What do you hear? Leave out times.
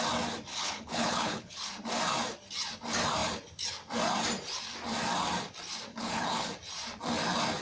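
Hand file stroking across the cutters of an Oregon EXL chainsaw chain on a Husqvarna 372XP held in a vise, sharpening the top angle of the teeth.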